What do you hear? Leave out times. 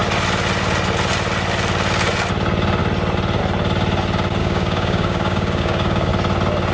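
Concrete mixer's small red stationary engine running steadily under load, turning the drum.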